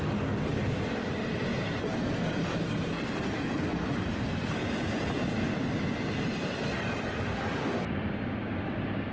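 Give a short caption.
Freight train of double-stack container well cars rolling past close by: a loud, steady noise of steel wheels on rail with some clickety-clack.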